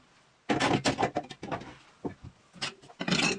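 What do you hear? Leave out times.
Dishes, glasses and pots clinking and knocking as they are lifted out of dishwasher racks and put away.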